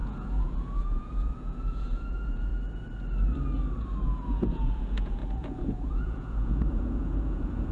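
Ambulance siren on a slow wail: one long rise and fall, then the start of another climb that fades about two-thirds of the way in. Under it is a steady low rumble of engine and road noise from the following car.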